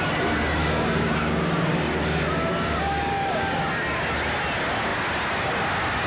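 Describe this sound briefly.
Large stadium crowd noise: thousands of fans cheering and shouting in a steady, dense din through a football play.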